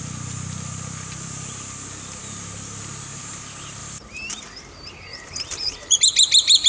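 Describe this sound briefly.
Swallow-tailed kite calls over a steady high insect drone: short thin call notes.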